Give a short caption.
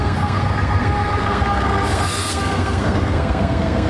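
CSX freight train: the lead diesel locomotive's multi-chime air horn blows the grade-crossing signal, long, long, short, long.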